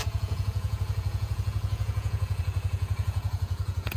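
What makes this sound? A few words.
UTV engine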